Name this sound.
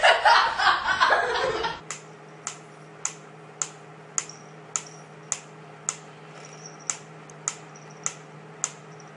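metronome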